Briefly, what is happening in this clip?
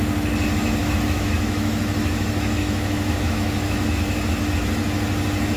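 Natural gas electric generator running steadily under a 300 kW load: a loud, constant low rumble with a steady hum on top.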